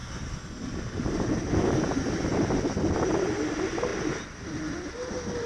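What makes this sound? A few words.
RC airplane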